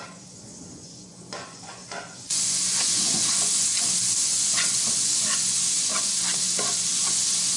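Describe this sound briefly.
Minced garlic frying in hot oil in a nonstick pan, stirred and scraped with a silicone spatula.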